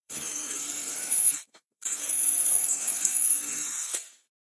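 Wood router running in a homemade router table, a steady motor whine with the hiss of cutting, heard in two stretches that each cut off abruptly; it stops for good a little past four seconds in.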